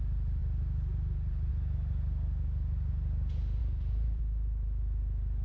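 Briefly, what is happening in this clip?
Exhaust of an Alfa Romeo 159 1750 TBi turbocharged four-cylinder, heard at the tailpipe. The exhaust has its mid silencer removed, a downpipe fitted and an aftermarket Vibrant resonator added.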